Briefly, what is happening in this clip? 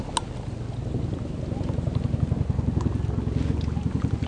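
Boeing CH-47 Chinook tandem-rotor helicopter in the distance, its blades beating in a rapid low rhythm that fades gradually away.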